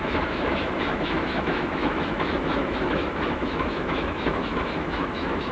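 Steam-hauled train running along the line, a steady rumble broken by a regular beat about four times a second.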